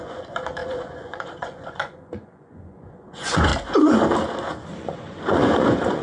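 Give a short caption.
Film-battle gunfire from a heavy sniper rifle, played back through a home-theater speaker system.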